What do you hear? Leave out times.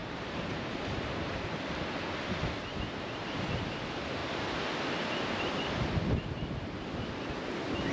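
Gusting wind buffeting the microphone.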